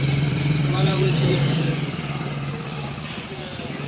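A steady low engine hum, like a motor vehicle idling close by, that fades away over the second half. A faint voice comes in briefly about a second in.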